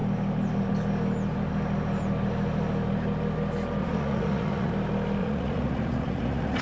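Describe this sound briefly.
Compact tractor engine running steadily while the tractor works the ground with its front loader.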